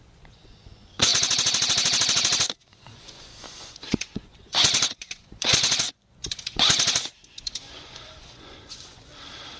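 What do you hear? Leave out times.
Airsoft rifles firing rapid full-auto bursts of rattling shots.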